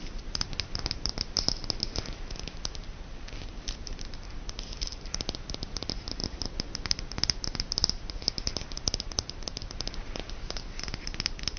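Close-miked fingernails scratching and tapping a thin black plastic stick, a dense, irregular crackle of tiny clicks.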